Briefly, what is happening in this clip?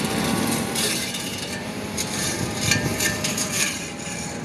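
Road traffic with motorcycle engines passing: a steady rumble, with engines rising and falling in pitch now and then.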